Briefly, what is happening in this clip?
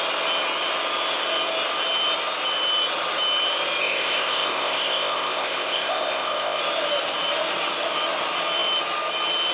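Wood-Mizer LT40 Wide portable band sawmill running steadily, its band blade cutting lengthwise through a log as the saw head travels along it.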